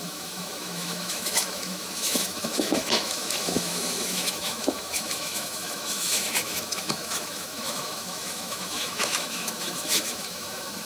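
Hands handling flat shoes on a wooden tabletop: soft scratchy rubbing of shoe material, with scattered light taps and clicks. The sharpest click comes about two and a half seconds in, and two more come near the end.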